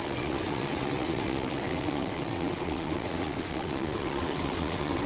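Interior running noise of a Sydney Trains Tangara electric train: a steady rumble of wheels on track, with the low, steady two-note whine of its Mitsubishi four-quadrant GTO chopper traction equipment, which fades early on and comes back strongly about four seconds in.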